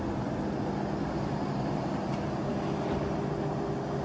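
Large Liebherr 974 crawler excavator running steadily as it works, its engine and hydraulics giving a continuous drone with a steady hum. A higher steady tone joins about two and a half seconds in as the bucket swings up over the truck.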